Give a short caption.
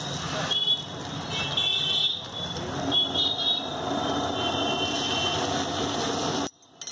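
Beaten egg frying on a paratha on a hot flat iron tawa, a dense steady sizzle with a steel spatula scraping and pressing across the griddle.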